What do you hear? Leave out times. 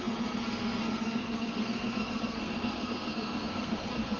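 Startrite vertical bandsaw running and ripping a deep board stood on edge.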